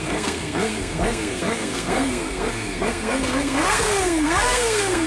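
Suzuki GSX-R 600 K9 inline-four engine revved repeatedly while the bike stands still: quick throttle blips, about two or three a second, each a rising then falling pitch. Two longer, higher revs come near the end.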